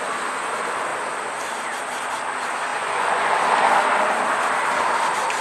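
Steady rushing background noise that swells for about two seconds past the middle, with a faint, high, steady whine above it.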